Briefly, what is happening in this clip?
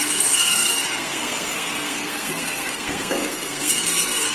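Electric meat bandsaw running and cutting a whole chicken into pieces, flesh and bone.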